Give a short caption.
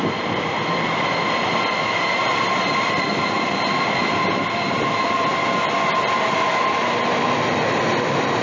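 Taiwan Railways EMU3000 electric multiple unit pulling away from a station, its Hitachi SiC-VVVF traction inverter giving a set of steady high-pitched whines over the rolling noise of the train.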